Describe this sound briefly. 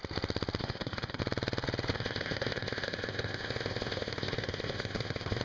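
A homemade lawnmower's 10 hp Briggs engine running through an open exhaust pipe made from a VW Beetle end pipe, with loud, rapid exhaust pulses.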